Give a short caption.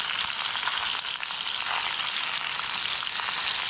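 Hot cast-iron Dutch oven sizzling loudly under seared meat and vegetables.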